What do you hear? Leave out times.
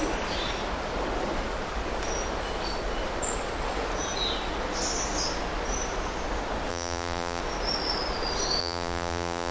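Outdoor ambience of birds chirping.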